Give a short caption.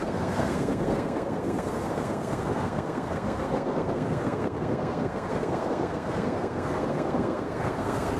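Rough storm surf churning and washing against a stone sea wall, mixed with strong wind buffeting the microphone: a steady, loud rushing.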